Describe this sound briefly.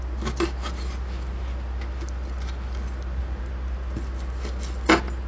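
Chef's knife cutting sheep's heart on a plastic cutting board: irregular sharp taps of the blade striking the board, with softer slicing and scraping sounds between them. A steady low hum runs underneath.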